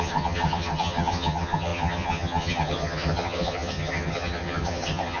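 A cloth being rubbed back and forth over the bare glass of a projector's LCD panel, a rapid run of short squeaks as it wipes off leftover polarizer adhesive loosened with acetone nail-polish remover. The rubbing is louder in the first half and fades after a few seconds.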